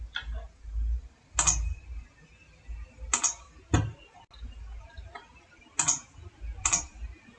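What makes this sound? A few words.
computer mouse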